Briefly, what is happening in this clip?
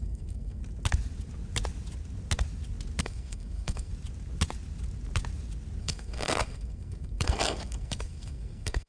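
Fire crackling.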